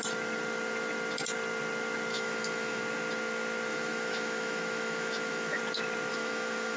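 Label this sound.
computer mouse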